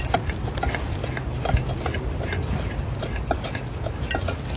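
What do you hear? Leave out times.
Light, irregular metallic clicks and scrapes from the stiff, freshly oiled shaft of an old Robbins & Meyers fan motor being worked round by hand. The dry bearings are only just starting to loosen.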